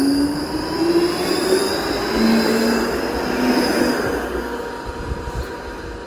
Sound effects > Vehicles
A tram accelerated from stop position on an almost-winter day. The sound was recorded in Hervanta, Tampere, using the built-in microphone of the Samsung Galaxy S21 FE. No special grea was used besides that; the recorder just simply tried his best to prevent noise. The sound was recorded to be used as a sample for a binary audio classification project.